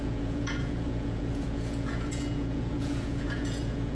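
A few light metal-on-metal clinks, spaced out, as a Ford 260 Windsor V8 is turned over by hand, over a steady low hum.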